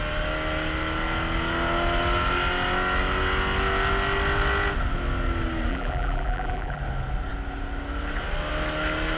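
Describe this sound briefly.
Race truck engine at racing speed, heard from inside the cab.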